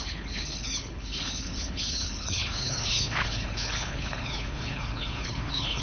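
Small birds chirping, many short quick calls throughout, over a steady low hum.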